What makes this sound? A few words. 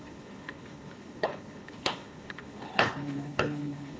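egg cracking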